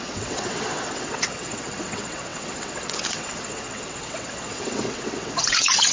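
A quiet stretch with a couple of small clicks, then from about five and a half seconds in, irregular water splashing and trickling as a freshly skinned grouse is rinsed off in river water by hand.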